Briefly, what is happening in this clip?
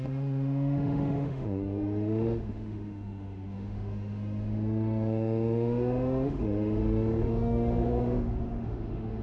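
BMW R nineT's 1170 cc air/oil-cooled boxer twin engine under way, its revs climbing and dropping back over and over, with a few sharp jumps in pitch.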